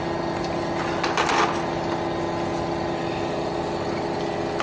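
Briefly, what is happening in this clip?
Steady machine hum with a low droning tone, over occasional clinks and taps of metal parts being handled and set into a steel fixture plate.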